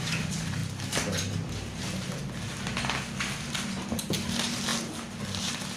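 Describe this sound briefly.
Plastic stretch film and bubble wrap crinkling and crackling as they are pulled and peeled off a cardboard box by hand, in irregular bursts with sharp crackles, over a steady low hum.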